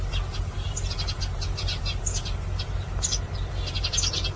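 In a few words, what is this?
bird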